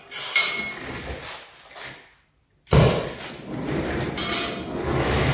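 A few metallic clinks, then, after a brief silent gap, an oxy-fuel cutting torch lights with a sudden loud pop and burns with a steady rushing hiss.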